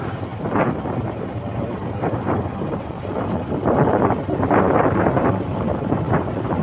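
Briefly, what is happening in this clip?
Motorcycle engine running steadily while riding.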